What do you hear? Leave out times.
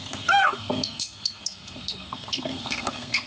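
Water splashing and sloshing in a plastic tub as a baby monkey is washed by hand, with many short splashes.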